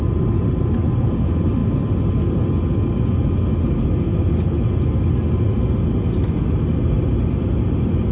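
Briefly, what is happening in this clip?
Cabin noise of a COMAC C919 taking off, its CFM LEAP-1C turbofans at take-off thrust: a loud, steady low rumble with a steady high whine on top.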